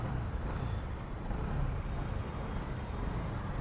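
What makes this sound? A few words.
motorcycle engine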